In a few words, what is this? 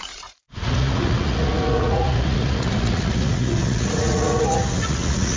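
motorcycle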